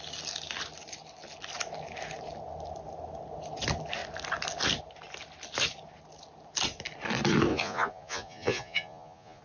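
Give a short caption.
Glossy slime squished, pressed and pulled by hand, giving irregular wet crackles and sharp popping clicks.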